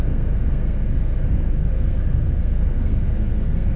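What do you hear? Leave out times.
Steady low rumble of a car heard from inside the cabin.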